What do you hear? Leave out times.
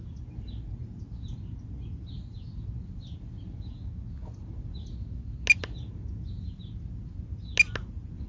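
Small birds chirping continually over a low steady rumble.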